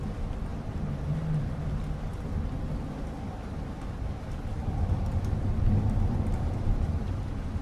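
Steady rain falling, with a low rumble of thunder building in the second half and loudest about five and a half seconds in.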